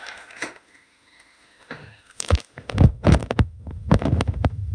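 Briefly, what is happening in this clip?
Handling noise on a phone's microphone.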